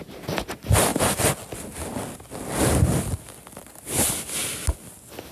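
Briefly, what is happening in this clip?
Fabric comforter rustling and brushing in a few short bursts as it is handled.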